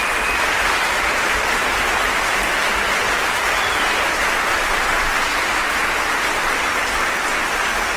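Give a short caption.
Large concert-hall audience applauding, a dense, steady wash of clapping that holds its level throughout.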